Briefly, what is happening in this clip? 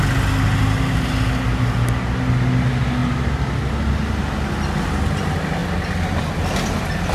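Road traffic at a level crossing.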